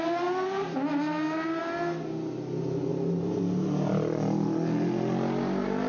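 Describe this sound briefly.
Kawasaki Ninja ZX-25R's 250 cc inline-four, breathing through an aftermarket Villain exhaust, revving hard as it accelerates, the pitch climbing in sweeps with brief dips at the gear changes.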